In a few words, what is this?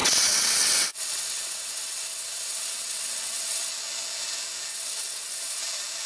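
MIG welder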